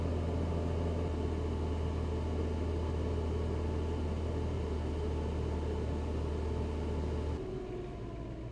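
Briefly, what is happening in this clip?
Wind tunnel fans and a spinning 3D-printed vertical-axis wind turbine whirring steadily over a strong low hum.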